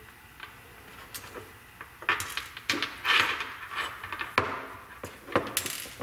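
Small metal parts and the plastic body of a security camera clicking and clinking as they are handled, set down on a hard workbench and worked apart: a run of separate sharp clicks and knocks with some scraping.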